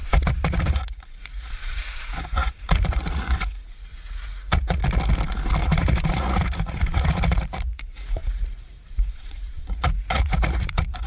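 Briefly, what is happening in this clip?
Skis carving turns on packed snow.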